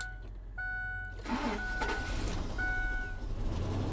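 2006 Ford F-350 Super Duty dash warning chime dinging about once a second as the engine cranks and starts about a second in; the chime stops and the engine settles into a steady idle.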